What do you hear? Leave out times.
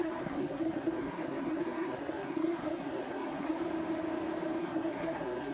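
BC Ferries MV Salish Eagle's onboard machinery running.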